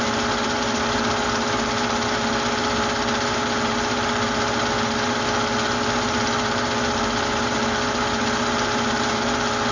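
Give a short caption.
Super 8 film projector running: a steady motor and fan hum with a whirring hiss that does not change.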